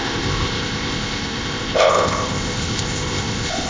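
Ghee sizzling faintly in a saucepan, with a short louder sizzle about halfway through as pieces are dropped into the hot fat.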